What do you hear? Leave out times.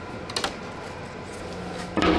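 Handling sounds of a large round board being set and levelled on upturned plastic cups: scattered knocks and scrapes.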